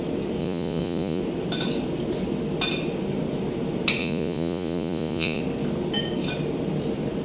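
Metal spoons and forks clinking against plates while eating: about six separate short ringing clinks, the loudest about three and a half seconds in, over a steady low hum.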